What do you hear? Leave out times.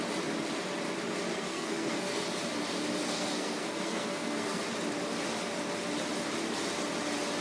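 City street traffic over a steady mechanical hum whose constant drone does not change.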